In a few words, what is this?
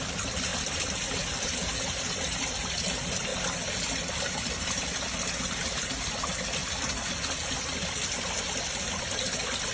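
water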